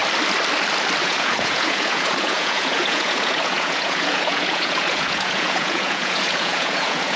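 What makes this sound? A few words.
stream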